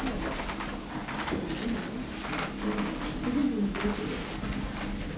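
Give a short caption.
Pigeons cooing, a run of short low repeated coos, over scattered faint clicks.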